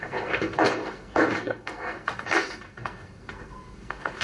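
Cables and a laptop being handled on a desk: rustling and scraping with several sharp clicks and knocks, the loudest about a second in. A short steady beep sounds about three seconds in.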